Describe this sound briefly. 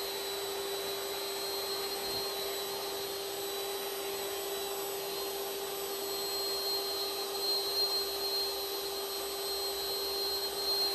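Electric air pump running steadily with a constant whine, blowing air through a hose into a large vinyl inflatable ride roll.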